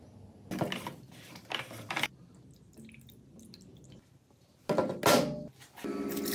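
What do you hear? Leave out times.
Handling sounds of water and metal parts.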